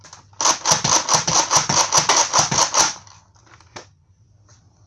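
Rapid run of sharp plastic clicks from a Nerf Mega Rotofury toy blaster's mechanism, about six a second for roughly two and a half seconds, with a single click near the end.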